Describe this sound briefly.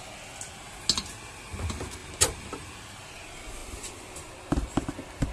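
A few sharp plastic clicks and light knocks as a USB stick and cables are handled at a bare motherboard's ports.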